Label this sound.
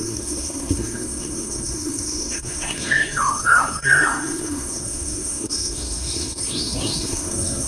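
birds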